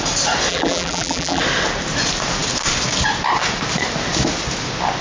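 Caique parrot giving short, squeaky chirps while nudging a ping pong ball about, with a few sharp taps in between, the loudest about two and a half seconds in.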